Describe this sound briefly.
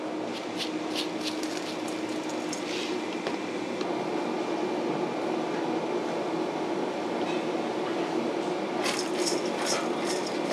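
Metal spoon clinking against a steel mixing bowl in two short bursts while fried fish is tossed with scallions and chili, over a steady kitchen hum. After a brief quieter stretch, a hotpot of mullet rice-noodle soup bubbles and crackles at a boil on a portable gas stove.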